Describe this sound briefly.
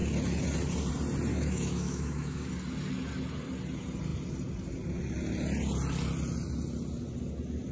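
Dirt-track racing karts with Predator small single-cylinder engines running laps.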